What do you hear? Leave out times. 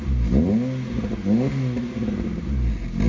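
Honda City four-cylinder petrol engine blipped repeatedly in Park through an aftermarket catback exhaust with triple tips.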